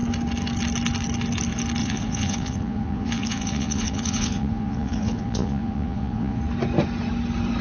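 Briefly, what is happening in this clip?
Small metal carburettor parts, the jet and the float bowl, clinking and rattling against a wire-mesh basket in repeated bursts.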